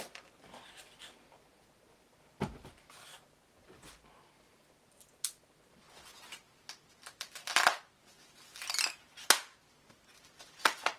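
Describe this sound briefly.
Cardboard box and foam packing being handled and opened: scattered scrapes, rustles and sharp clicks as the packed spiral bulb is taken out of its box.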